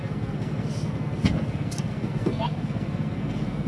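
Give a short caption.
An engine running steadily with a low, even hum.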